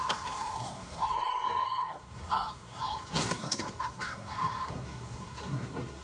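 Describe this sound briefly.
Backhoe's diesel engine running steadily while its bucket bashes and crushes a wrecked car body.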